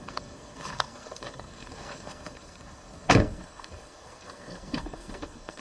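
A car door shutting with a single heavy thump about halfway through, among smaller knocks and clicks.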